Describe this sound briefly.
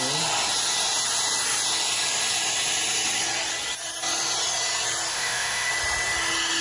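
Handheld hair dryer blowing a steady rush of air.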